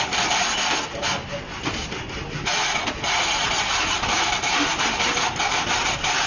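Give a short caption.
Chain hoist being worked by hand.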